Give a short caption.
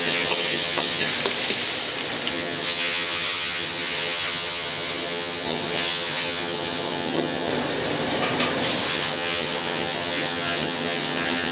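Stir-frying in a wok over a gas wok burner: food and oil sizzling over the burner's steady rushing noise, with scattered clicks of the metal ladle against the wok.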